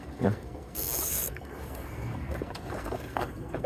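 Wind buffeting the microphone as a steady low rumble, with a brief sharp hiss a little over half a second in.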